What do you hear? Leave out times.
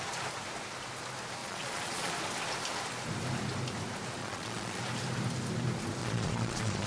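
Steady hiss of rain with fine pattering ticks.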